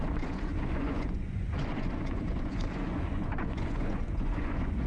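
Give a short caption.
Wind noise on the microphone over a mountain bike's tyres rolling down a dirt trail, with frequent clicks and rattles from the bike over bumps.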